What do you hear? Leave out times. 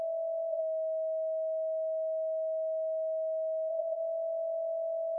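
A steady 639 Hz pure sine tone, one unchanging pitch with no overtones, held throughout.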